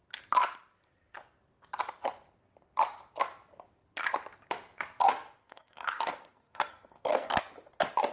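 Wooden and plastic nesting dolls clacking and knocking in quick, irregular succession as they are pulled apart, fitted together and set down on a hard floor.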